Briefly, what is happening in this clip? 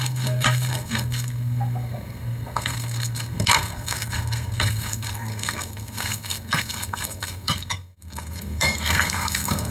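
Metal spoon stirring grated carrot and zucchini with yoghurt in a ceramic bowl: soft scraping and frequent light clinks of spoon on bowl.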